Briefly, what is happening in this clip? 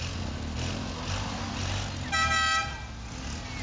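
Small classic Fiat 500 cars driving past in a slow procession, their engines giving a steady low rumble, with car horns tooting.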